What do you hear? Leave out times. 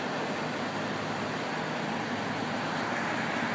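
Semi-truck diesel engines idling: a steady rumble and hiss with a faint steady whine.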